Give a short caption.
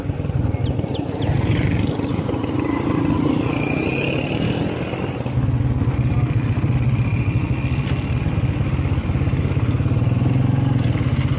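Motorcycle engine running steadily under the rider while it travels along the road.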